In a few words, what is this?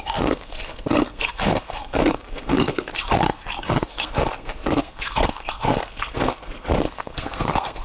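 ice chewing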